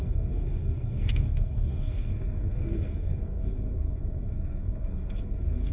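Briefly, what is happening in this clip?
Steady low rumble of a car's engine and tyres heard from inside the cabin while driving, with a few brief faint knocks.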